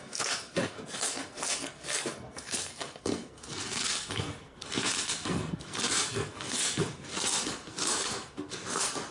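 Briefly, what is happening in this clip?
Fluffy cotton-type slime squeezed and kneaded by hand, giving crackly, squishy pops with each squeeze.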